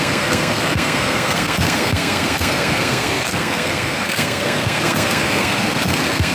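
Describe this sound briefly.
Footsteps crunching and snapping on dry leaf litter and twigs.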